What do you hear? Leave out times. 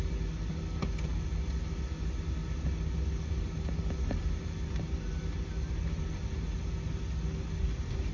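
Airliner cabin noise while taxiing: a steady low rumble with an even engine hum.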